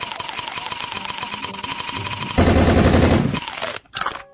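A fast, even rattle like gunfire, louder for about a second just past the middle, then a few separate crunching bites of hard candy near the end.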